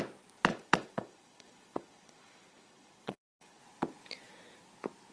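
Stylus tip tapping on a tablet's glass screen during handwriting and app use: about ten short sharp taps at irregular spacing. The sound cuts out completely for a moment just past halfway.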